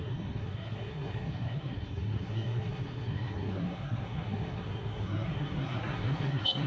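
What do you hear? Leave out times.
Dense road traffic heard from a motorcycle in a jam: many small scooter and motorcycle engines idling and creeping, with cars among them, making a steady low hum.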